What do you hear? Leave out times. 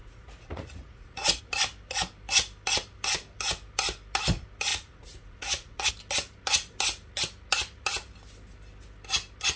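Emery board filed in quick back-and-forth strokes along the edge of a glass plate, rasping off the excess decoupage napkin and glue.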